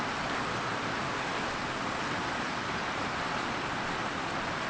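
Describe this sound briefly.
Steady rushing of flowing river water.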